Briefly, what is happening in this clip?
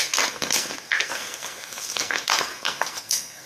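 Plastic food pouch of white kimchi crinkling and rustling as it is opened and handled, with many sharp clicks and crackles.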